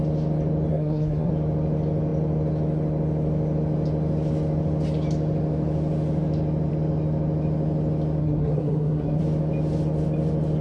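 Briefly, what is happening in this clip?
Steady low hum of a cargo ship's running machinery, one pitch with its overtones and no change in level, with a few faint scrapes.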